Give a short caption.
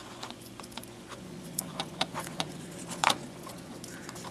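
Vinyl electrical tape being wound by hand around a soldered wire splice: scattered soft crinkles and small clicks.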